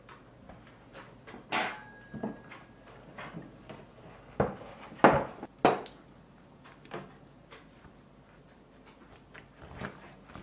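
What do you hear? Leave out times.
Scattered knocks and clinks of a knife, fork, plates and glasses on a wooden serving board and a dinner table as roast chicken is cut and served.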